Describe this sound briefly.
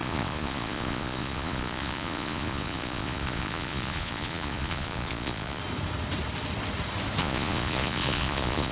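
Komatsu hydraulic crawler excavator's diesel engine running under load as the steel bucket digs and scrapes through broken rock, with rocks clattering and a few sharper knocks.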